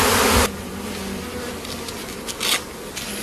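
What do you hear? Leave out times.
Many honey bees buzzing together in a steady hum of wings.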